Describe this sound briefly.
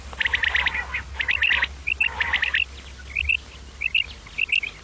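Quail calling: many short, high chirps overlapping, with several bursts of denser, harsher calls, over a faint low hum.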